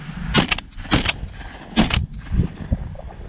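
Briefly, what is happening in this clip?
Shotgun fired several times in quick succession.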